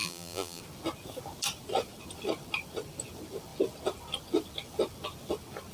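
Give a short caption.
Close-miked chewing of a mouthful of diced cucumber pickle (acar timun).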